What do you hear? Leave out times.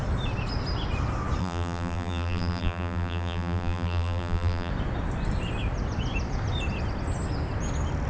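Outdoor rural ambience: a steady background hiss with many small birds chirping and twittering throughout, plus short high buzzy trills now and then.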